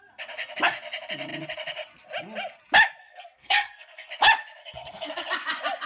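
Walking toy Dalmatian's mechanism whirring and clicking in a rapid, even rhythm, broken by three sharp, loud dog barks in quick succession about halfway through.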